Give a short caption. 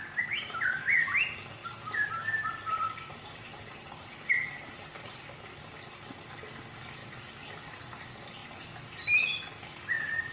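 White-rumped shama (murai batu) in ngeriwik twittering: a rambling string of short, varied chirps and rising and falling whistled notes.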